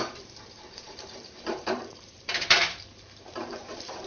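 Metal spatula knocking and scraping against a frying pan and a metal tray: a sharp clank just after the start, then a few softer knocks and a scrape, over the faint sizzle of an omelette frying in butter.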